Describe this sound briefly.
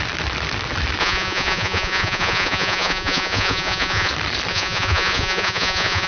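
Steady rain falling on wet paving, a continuous patter of many small drop ticks.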